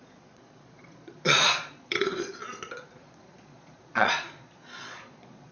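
A young man's loud burps, three strong ones and a fainter fourth near the end, as he tries to burp-talk words of a script. The burps are helped along by a soft drink he has had.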